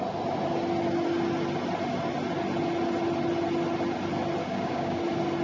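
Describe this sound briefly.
Steady drone of a fishing vessel's engines and deck machinery.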